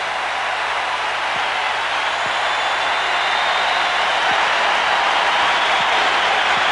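Applause from a large stadium audience, a dense even clapping that grows slowly louder.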